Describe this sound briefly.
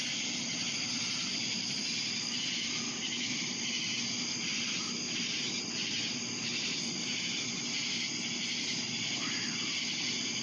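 Chorus of night insects chirping steadily, with a high, even, fast pulse that does not let up.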